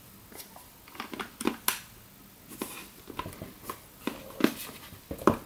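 Irregular plastic clicks and taps from a Vonino Druid L10 tablet's flexible rubberised plastic slot cover being handled and pressed into place over the SIM and microSD slots. The clicks come closer together near the end.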